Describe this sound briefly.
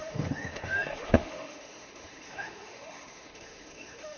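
Fast-forwarded audio, sped up about fifteen times.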